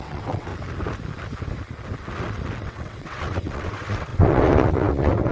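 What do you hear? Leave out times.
Wind buffeting the microphone.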